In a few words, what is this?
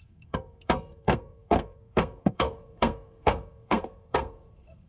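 hammer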